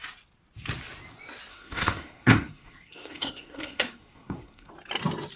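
Irregular clinking and knocking of hard objects, with the sharpest knocks about two seconds in and a quicker cluster of rattles near the end.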